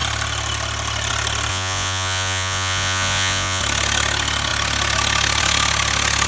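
Drive motor of a homemade model tractor running steadily as it pulls a loaded trolley, a constant low drone with a higher whine over it.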